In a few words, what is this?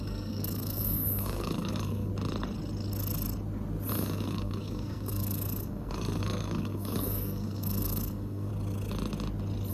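cat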